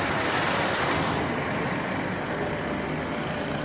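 Street traffic: cars passing along the road, a steady wash of tyre and engine noise that softens about one and a half seconds in.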